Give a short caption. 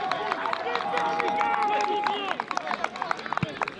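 Footballers yelling and cheering together just after a goal.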